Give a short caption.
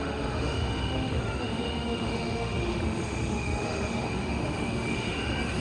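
R160 subway train pulling into the station and slowing: a steady low rumble from the wheels on the rails.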